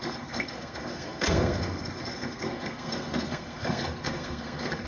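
A laundry machine's metal door bangs once, sharp and loud, about one and a half seconds in, with a short low rumble after it. Underneath, a washing machine runs with a steady noise and light clicks.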